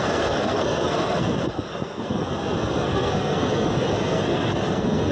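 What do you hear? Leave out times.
Steady rush of surf breaking on a sand beach, mixed with wind blowing across the microphone.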